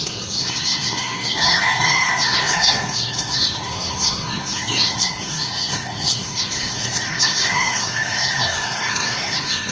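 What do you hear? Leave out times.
Roosters crowing, several long crows, over many short high chirps of small birds.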